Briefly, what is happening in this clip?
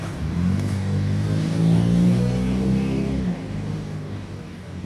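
A motor vehicle's engine passing close by.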